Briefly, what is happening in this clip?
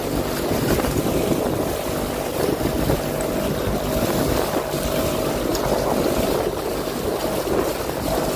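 Small boat's motor running steadily under way, with water rushing past the hull and wind buffeting the microphone.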